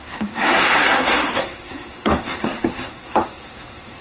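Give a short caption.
Wood panels being worked together by hand over loose tenons: scattered short wooden knocks and clicks.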